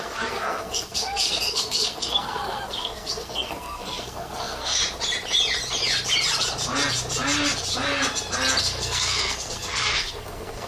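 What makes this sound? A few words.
parrot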